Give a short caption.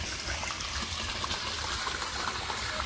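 A small stream trickling faintly, a steady wash of water with many small irregular splashes.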